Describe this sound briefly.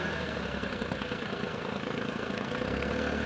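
Engine of a small WS200R backhoe loader running under work, its speed rising and falling several times as the machine digs and pushes soil.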